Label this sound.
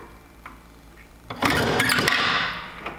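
grafting machine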